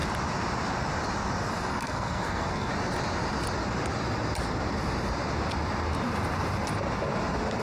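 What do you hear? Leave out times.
Steady outdoor traffic noise, an even rush.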